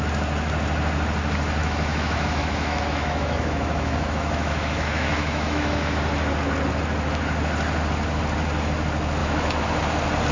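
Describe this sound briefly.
Railway snow blower's diesel engine running under load with a steady low drone, over the noisy rush of hard-packed snow being cut and thrown.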